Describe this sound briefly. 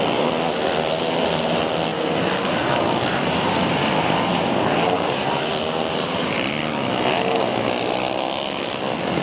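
Several racing ATV (quad) engines revving as they circle a dirt flat track. Their pitch rises and falls as the quads accelerate and back off through the turns.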